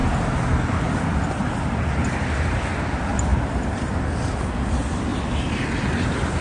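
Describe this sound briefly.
City street traffic: vehicles passing, with a steady wash of road noise.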